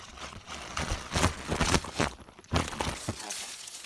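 Handling noise on a phone's microphone: a string of loud knocks and rubbing as the phone is set down and moved, dying away near the end.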